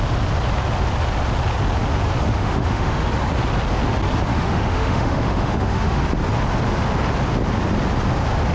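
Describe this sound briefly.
Steady road and wind noise from a vehicle driving along the highway, a constant low rumble with wind buffeting the microphone and no distinct events.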